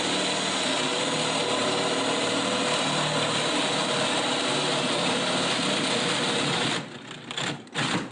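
Power drill spinning a 3/4-inch paddle bit, boring the lock hole into a melamine-faced particleboard cabinet door. It runs steadily for about seven and a half seconds, then stops, and a few short knocks follow.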